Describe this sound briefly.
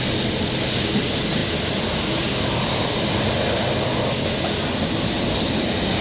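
Loaded ballast hopper wagons of a freight train rolling past: a steady rumble of wheels on the rails with a constant high hiss above it.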